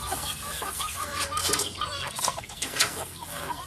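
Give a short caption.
A flock of chickens clucking continuously, with many short clicks and taps mixed in.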